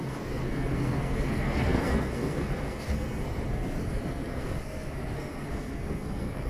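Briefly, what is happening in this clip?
Kintetsu 6400 series electric train running, heard from inside the passenger car: a steady rumble of wheels on rail with traction-motor drone, the motors fed by a SiC VVVF inverter.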